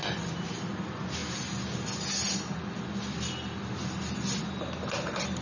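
Light clicks and knocks of a plastic mixer-grinder jar lid and steel jar being handled, a few sharp ones at the start and again about five seconds in, with a brief rustle about two seconds in, over a steady low hum.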